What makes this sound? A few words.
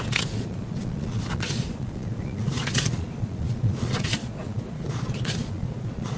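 paper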